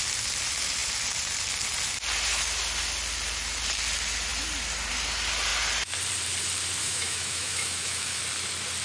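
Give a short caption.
Pork belly sizzling and frying on a hot cast-iron griddle.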